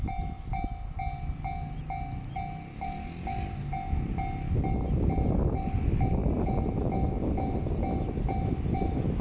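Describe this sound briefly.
Japanese level-crossing warning bell dinging in a rapid, even rhythm.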